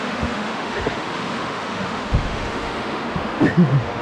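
River water rushing steadily over the rocks of a fast, shallow river, with a few low thumps of footsteps on the path.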